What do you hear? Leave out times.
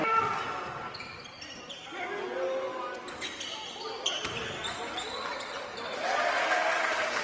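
A basketball bouncing repeatedly on a gym's hardwood floor during play, with voices calling out at times.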